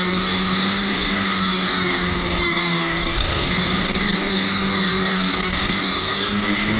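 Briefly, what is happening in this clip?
Electric tricopter's motors and propellers whining, heard up close from the craft's own camera.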